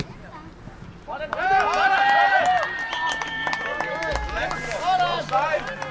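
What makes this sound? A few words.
shouting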